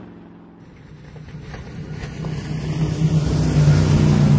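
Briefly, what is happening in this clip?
Motor vehicles driving past one after another, the engine sound swelling and fading several times.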